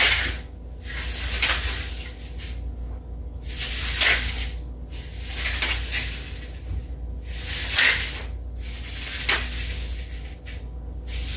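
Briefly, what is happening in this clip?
A person doing reverse V-ups on exercise sliders.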